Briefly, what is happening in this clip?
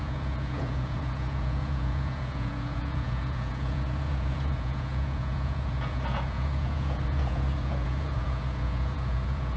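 Heavy excavator diesel engines running steadily, with a few metallic clanks and knocks from the machines working over the trailer.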